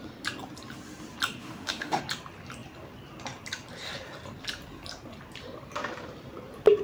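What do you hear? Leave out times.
Close-up mouth sounds of noodles being chewed, with small sharp crunches and clicks.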